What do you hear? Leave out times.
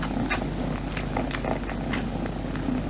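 Cats purring steadily and low while a mother cat nurses her kittens, with scattered faint clicks throughout.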